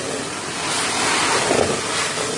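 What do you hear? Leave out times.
Dry red dirt powder being poured into and worked by hand in a basin of water.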